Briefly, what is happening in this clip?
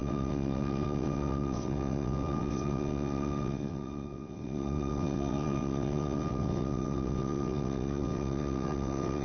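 Steady drone of a C-27J Spartan's twin Rolls-Royce AE 2100 turboprop engines at taxi power, heard from inside the cabin.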